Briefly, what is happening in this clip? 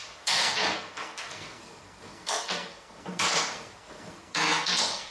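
Laundry being loaded into a top-loading washing machine: garments pulled from a plastic basket, shaken out and stuffed into the drum, giving a run of cloth rustles and flaps, each starting sharply and fading.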